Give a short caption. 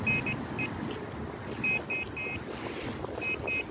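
Metal-detecting pinpointer beeping in short runs of rapid high-pitched pulses, starting and stopping as it is probed around a plug of soil, signalling a metal target close to its tip. A steady low rumbling noise runs underneath.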